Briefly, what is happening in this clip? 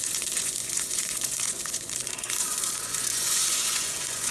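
Hot fat sizzling and crackling in a nonstick frying pan, the sizzle softening as pancake batter is ladled in and spreads.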